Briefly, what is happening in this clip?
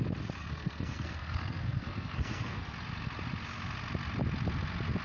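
Ostrówek backhoe loader's diesel engine running as the machine handles timber beams, its loudness rising and falling with the work.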